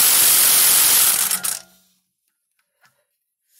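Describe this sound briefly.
Corded electric impact wrench hammering on a rusted, seized rear axle nut. It runs in two bursts.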